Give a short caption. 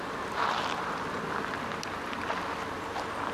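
Steady outdoor ambience of a creek flowing under the bridge.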